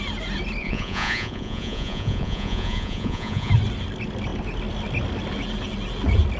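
Fishing reels being cranked under load as two rods fight fish, giving a wavering squeaky whine, over a steady hiss of wind and water on the boat with a low hum. A brief rush of noise about a second in.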